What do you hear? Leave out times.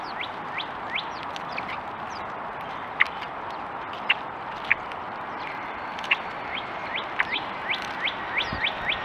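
House sparrows chirping at a seed pile.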